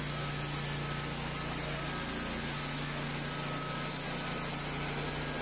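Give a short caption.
Gener HK764 764 cc two-cylinder V-twin petrol engine running steadily on a ride-on power trowel, driving its rotating trowel blades. The low engine note wavers a few times as the machine is steered.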